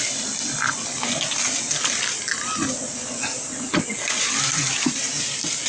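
Irregular soft clicks and crackles of a long knife blade working at a wild honeycomb, with one sharper click about halfway through, over a steady faint high hiss. A few short chirps sound near the middle and the end.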